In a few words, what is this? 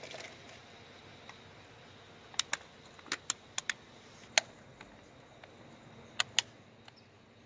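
ambient noise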